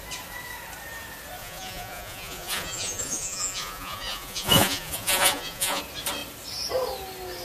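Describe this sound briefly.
Eurasian bullfinches fluttering and landing on a cage's wire mesh: a few short, sudden flaps and knocks over a faint background, with faint soft bird calls in between.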